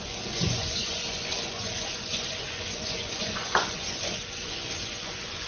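Kitchen tap running steadily into a stainless steel sink as masala-covered hands are rinsed under it, with one short knock about three and a half seconds in.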